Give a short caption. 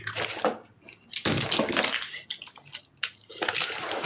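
Cavalier King Charles Spaniel choking on a treat.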